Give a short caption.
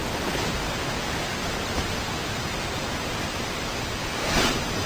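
Steady hiss of background noise.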